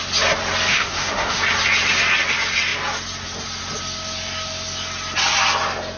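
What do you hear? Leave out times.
Rubbing and scrubbing on surfaces during car detailing, over a steady low machine hum.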